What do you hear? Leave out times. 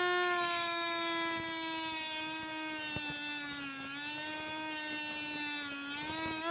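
A homemade mini grinder built from an RS380 DC motor on a single 3.7 V lithium cell starts up and spins a small metal-cutting disc with a steady high whine, the pitch wavering as the disc touches the work.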